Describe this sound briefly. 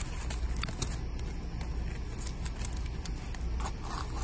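Vinyl LP albums in plastic outer sleeves being flipped through in a crate: repeated short scrapes and rustles of the sleeves sliding against each other, over a low steady hum.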